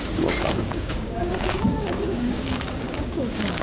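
Supermarket checkout bustle: other people's voices in the background, with plastic bags and groceries rustling and knocking as they are handled. Two short high beeps come in the first second.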